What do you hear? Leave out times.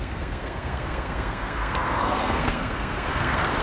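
Wind buffeting the microphone: a steady low rumble.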